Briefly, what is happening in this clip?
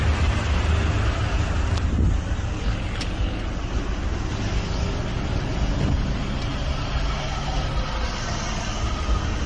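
Steady low rumble of road traffic from a busy street.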